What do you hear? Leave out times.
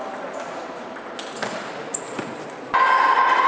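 Table tennis ball clicking sharply off bats and table in a doubles rally.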